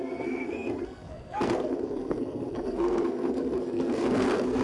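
A downhill mountain bike with a rigid frame running fast down a paved street, heard through a cheap onboard camera: a steady rush of wind and road noise with knocks and rattling from the bike over bumps, heaviest near the end. A spectator's shout is heard about one and a half seconds in.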